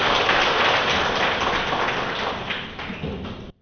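Audience applause: many people clapping at once, tapering off and then stopping abruptly just before the end.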